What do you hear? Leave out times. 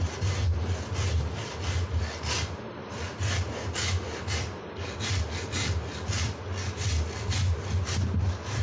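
A metal hand file rasped quickly back and forth across a wooden polo stick shaft, shaping the wood.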